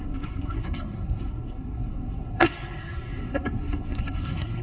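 Steady low hum of a parked car's idling engine, heard from inside the cabin, with one brief sharp sound about two and a half seconds in.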